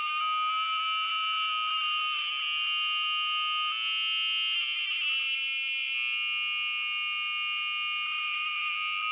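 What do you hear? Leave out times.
Audio feedback from nested phone screen recordings playing back into each other, heard as a loud, steady, high-pitched squeal. It is a mix of held tones that waver slightly, like a howling alarm.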